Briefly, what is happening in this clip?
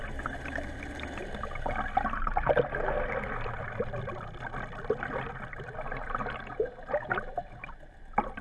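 Muffled rushing and gurgling water heard through a GoPro's underwater housing as it is towed through the sea.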